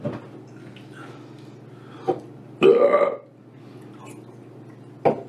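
A man belches once, loudly, for about half a second about three seconds in, with a few short sharp clicks around it.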